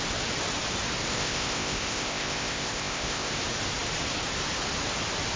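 Loud, steady white-noise static hiss with no tones or events in it, strongest in the treble, cutting off suddenly at the end.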